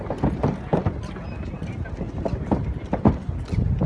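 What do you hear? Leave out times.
Footsteps knocking on the deck of a floating pontoon bridge as people walk across it, with wind on the microphone and voices nearby.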